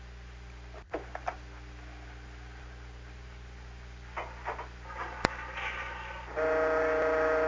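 A horn sounds one steady blast of just over a second near the end. Before it come a few light clicks and knocks over a low steady hum.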